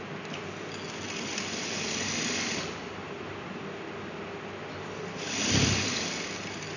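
Industrial lockstitch sewing machine humming steadily, with a stretch of stitching about a second in and a louder short run about five seconds in, as the fabric is fed under the presser foot.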